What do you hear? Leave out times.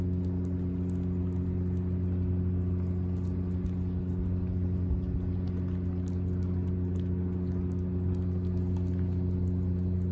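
Cat chewing and biting a raw fish, with small clicks here and there, over a steady low mechanical hum.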